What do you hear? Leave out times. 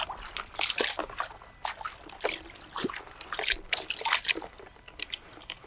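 Bare feet squelching and sloshing through wet mud and grass, in irregular steps.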